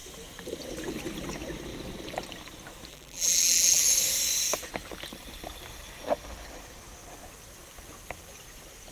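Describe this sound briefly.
Scuba diver breathing through a regulator underwater.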